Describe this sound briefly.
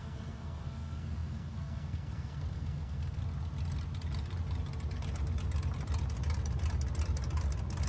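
1966 Dodge Charger drag car's V8 idling.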